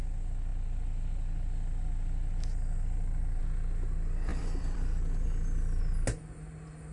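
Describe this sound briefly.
Car-audio subwoofers playing a steady 28 Hz bass test tone for an SPL run aimed at 160 dB, heard inside the sealed-up cabin. The tone slowly gets louder.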